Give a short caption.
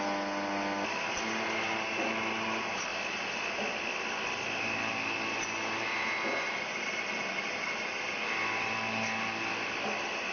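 CNC milling: a machining centre's spindle whine, a steady pitched tone over the hiss of the cutter in metal.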